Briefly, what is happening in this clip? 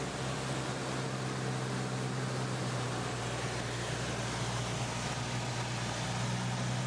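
De Havilland Chipmunk's four-cylinder piston engine and propeller droning steadily in cruise, heard from inside the cockpit with the rush of the slipstream. The engine note shifts suddenly in pitch a few times.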